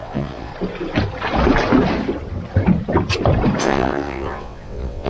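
Water slapping and sloshing against a small boat's hull, with irregular knocks and two sharp clicks about three and a half seconds in.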